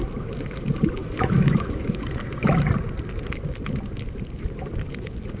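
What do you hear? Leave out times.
Muffled underwater noise picked up by a camera in the water: water moving and gurgling around it, with scattered faint clicks and a few louder knocks.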